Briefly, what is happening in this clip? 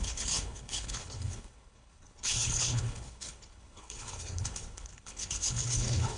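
Knife blade scraping a reddish bar held in the hand, shaving off powder: soft, faint rasping strokes in short bunches, with brief pauses between.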